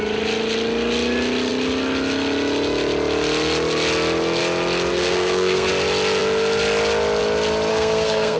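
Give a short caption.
Cadillac XLR's Northstar V8 under load on a Dynapack hub dyno.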